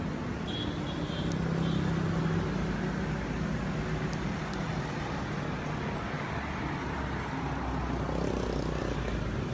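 Road traffic noise: motor vehicles running past, a steady rumble with a low engine hum that rises and falls.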